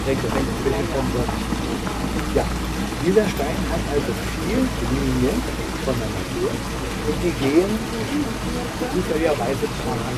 Berlin, Gardens of the World, Japanese Garden - stones
tourguide explains why the stones in a Japanese garden are placed in a particular way and what certain grooves on the stones represent.